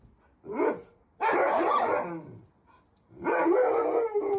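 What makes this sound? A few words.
dog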